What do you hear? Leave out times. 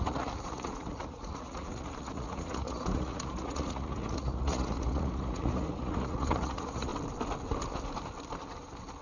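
Mountain bike descending a dirt forest trail: a continuous rumble of knobby tyres on dirt and roots with wind buffeting the microphone, and frequent sharp clicks and rattles from the bike over bumps.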